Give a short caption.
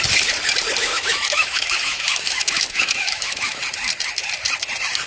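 Baitcasting reel being cranked through a retrieve: a fast, steady clicking whir.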